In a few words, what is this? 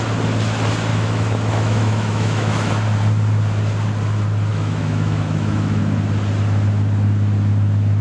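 motor yacht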